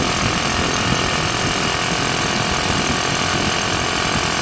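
Monkey bike's small single-cylinder engine running steadily on the move, a mechanical hum under road noise.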